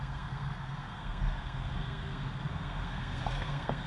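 Steady low rumble of wind on the microphone and flowing river water around a kayak, with a few faint clicks near the end.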